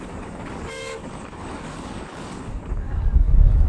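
Road traffic noise with one short vehicle horn toot about a second in. From near three seconds, a loud low rumble of wind buffeting the microphone takes over.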